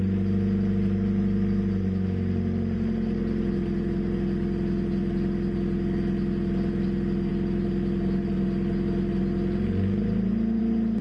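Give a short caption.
Mitsubishi Mirage's 4G92 MIVEC 1.6-litre inline-four idling steadily through a custom RPW 4-1 race header and exhaust, freshly started on the new header and, by the owner's account, free of exhaust leaks.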